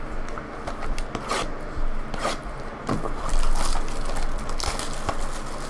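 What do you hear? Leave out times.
A box of Topps Finest baseball cards being unwrapped and opened by hand: irregular tearing and crinkling of plastic wrap and cardboard, with sharp clicks as the foil packs are pulled out and handled.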